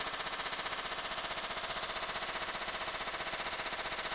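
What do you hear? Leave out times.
Front-loading washing machine running on a spin with a large rock loose in its drum, the rock hammering rapidly against the drum in a continuous, loud clattering racket that is wrecking the machine.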